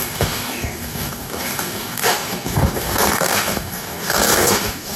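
Foil-lined insulated grocery bag crinkling and rustling as it is pulled open and handled, in several loud crackly bursts from about two seconds in.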